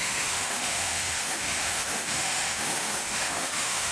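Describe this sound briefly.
A 26 mm hammer rotary drill in chisel mode, its flat chisel bit hammering into a brick wall to cut a groove.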